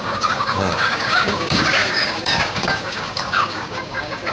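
A butcher's cleaver chopping beef on a wooden stump block: several sharp chops at irregular intervals, over a busy background of short chattering calls.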